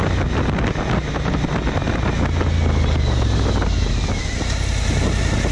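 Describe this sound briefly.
Suzuki DL1000 V-Strom's V-twin engine heard from the rider's seat while cornering.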